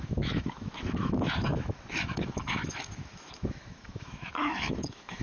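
A border terrier rolling and wriggling on its back on dry, gravelly dirt: scuffing and scraping against the ground in irregular bursts, with small vocal noises from the dog.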